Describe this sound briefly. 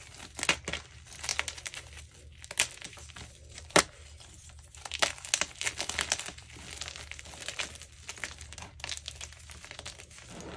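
Blocks of gym chalk, yellow-dyed re-formed blocks and plain white ones, crushed and broken between the fingers into loose powder: dense, irregular crunching and crackling with several sharper snaps as pieces break. A steady low hum runs underneath.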